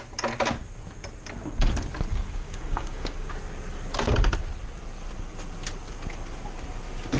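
Front door being opened and shut: a run of small clicks and knocks with three heavier thumps, about one and a half seconds in, about four seconds in (the loudest), and near the end.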